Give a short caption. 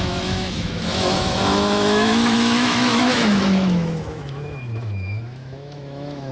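Citroën C2 R2 Max rally car's naturally aspirated four-cylinder engine revving hard on a gravel stage, its pitch climbing through the gears and dropping sharply on lifts and braking, with tyre and gravel noise. Abrupt cuts join several passes.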